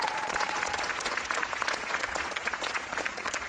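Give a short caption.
Audience applauding.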